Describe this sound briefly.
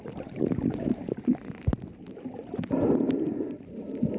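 Muffled underwater sound picked up by a submerged camera.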